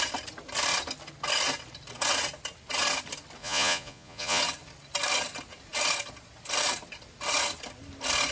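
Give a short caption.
Manual chain block being hauled hand over hand to lift a large log.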